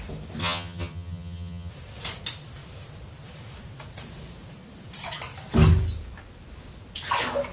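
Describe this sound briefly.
Water splashing and sloshing in irregular bursts.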